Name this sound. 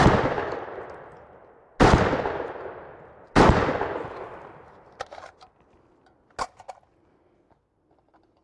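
shotgun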